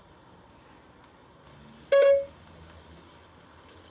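A single short, loud horn-like toot about two seconds in: one bright tone with many overtones, dying away within half a second, over a low steady background.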